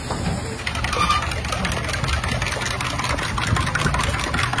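Oyster omelette batter sizzling and crackling on a large hot griddle, the crackle growing denser about half a second in, over a steady low hum.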